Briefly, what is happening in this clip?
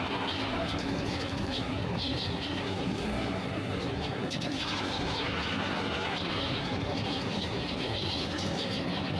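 A flock of Eurasian tree sparrows chirping continuously, with wing flutters as birds fly up and land.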